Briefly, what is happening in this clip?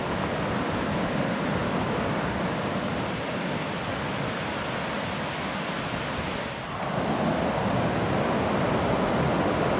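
Rushing mountain creek: water tumbling over rocks in a steady rush.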